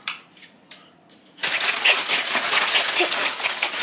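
Aluminium foil being folded and crinkled around a rack of ribs. First scattered light crackles, then from about a second and a half in a loud, dense crinkling.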